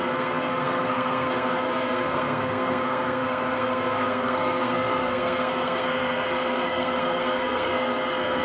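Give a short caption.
Lathe turning a bronze ship propeller, a steady machine hum with a few constant tones, while the cutting tool faces the propeller's hub.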